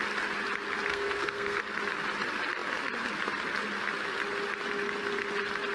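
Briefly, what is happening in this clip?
A large stadium crowd applauding, a dense steady clatter of many hands clapping, with a faint held tone coming and going under it.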